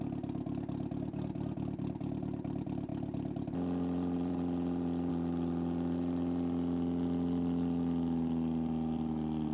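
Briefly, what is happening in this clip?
Merkur XR4Ti race car's four-cylinder engine running in staging.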